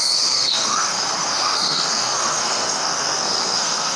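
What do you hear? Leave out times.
Steady high chirring of insects.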